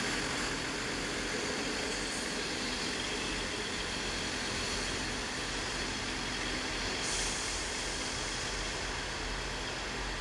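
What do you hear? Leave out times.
South West Trains Class 159 Sprinter diesel multiple unit passing at low speed, its underfloor diesel engines running steadily under the wheel and rail noise.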